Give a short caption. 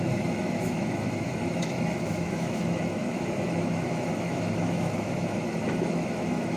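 A steady mechanical hum with hiss, holding an even level throughout.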